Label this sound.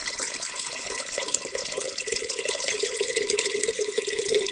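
water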